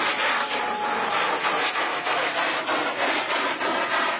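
Large rocket firework's motor giving a steady, loud rushing hiss with a fast flutter as it climbs.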